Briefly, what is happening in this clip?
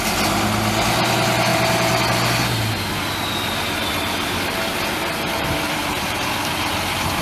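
A 1991 International 4900 truck's DT466 inline-six turbo diesel running steadily.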